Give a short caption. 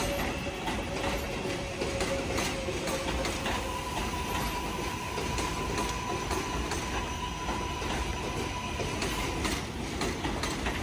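New York City Subway L train running along the track, a steady rumble with a quick run of rail clacks. Thin whines come and go.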